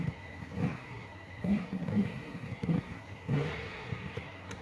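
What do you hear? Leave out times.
Enduro dirt bike engine on a steep, leaf-covered climb.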